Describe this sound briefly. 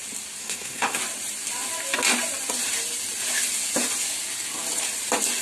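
Boiled white chickpeas (chana sundal) being stir-fried in a pan of tempering.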